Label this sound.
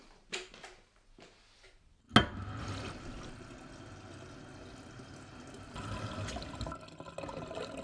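kitchen tap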